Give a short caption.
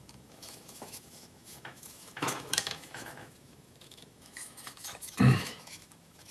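Thin laser-cut plywood model parts being handled and pressed together: scattered light clicks and scrapes.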